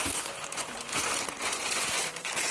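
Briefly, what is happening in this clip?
Thin plastic garment bag crinkling and rustling irregularly as it is handled and pulled open, with a garment drawn out of it.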